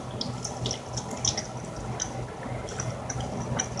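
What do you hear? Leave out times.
Close-miked wet mouth sounds of a person eating a chicken wing: a scatter of small smacks and clicks from lips, teeth and sauce, with no steady rhythm.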